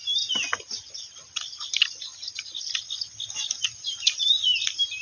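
People chewing and eating, with small scattered clicks and crunches. A bird chirps twice, about half a second in and again near the end.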